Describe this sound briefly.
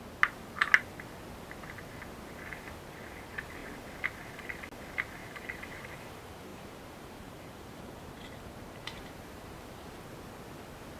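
Hands fitting a sump pump's impeller into its housing: a few sharp clicks of parts knocking together.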